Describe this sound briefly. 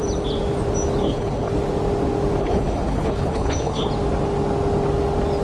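A steady mechanical hum with one constant tone over a low rumble, with short high bird chirps and quick falling whistles scattered over it.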